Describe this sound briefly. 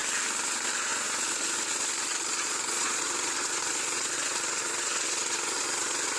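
Walk-behind brush cutter's small petrol engine running steadily under load while its spinning centrifugal blades chop through brush and thumb-thick saplings, with a rattling, clattering edge.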